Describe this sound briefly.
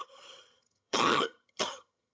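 A man coughing hard on a lungful of smoke from a hand-rolled cigarette: four loud coughs in two pairs.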